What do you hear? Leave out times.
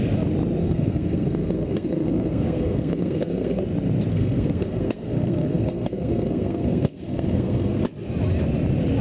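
Motorcycle engines running at low speed in a slow column, heard from a helmet-mounted camera: a loud, steady low engine sound.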